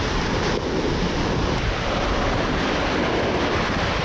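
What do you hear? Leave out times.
Ocean surf washing and breaking on a sandy beach, a steady rushing noise, with wind buffeting the microphone as a low rumble.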